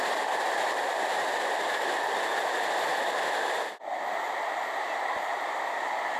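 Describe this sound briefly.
Steady rush of falling water from a waterfall.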